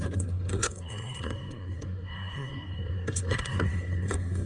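Keys jangling on the ignition key ring, with clicks and light knocks from a hand working the controls, over a steady low hum. A faint steady high tone starts about a second in.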